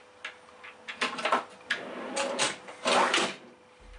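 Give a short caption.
Telescopic metal drawer slides of a homemade fridge slide being pulled out and pushed back in several times, each rolling run ending in sharp metallic clacks.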